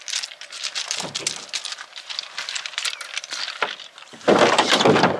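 Irregular crinkling and rustling handling noise, with a louder crunching burst about three-quarters of the way through.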